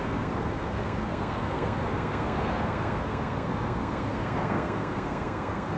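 Steady low drone of a small coastal tanker's engine as the ship passes close by, with a constant hiss over it.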